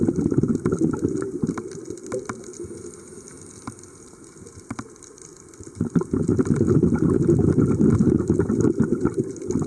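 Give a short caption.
Scuba diver's regulator breathing heard underwater.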